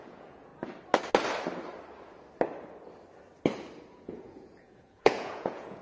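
Aerial fireworks going off overhead: about eight sharp bangs at uneven intervals, some in quick succession, each trailing off in a rolling echo.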